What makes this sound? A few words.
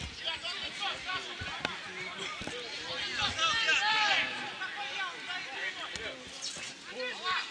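football players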